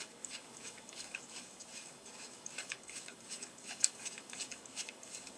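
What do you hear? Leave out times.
Aluminium handle tubes and plastic fittings of a Swivel Sweeper being handled and taken apart: scattered light clicks and taps, with a handful of sharper, louder clicks.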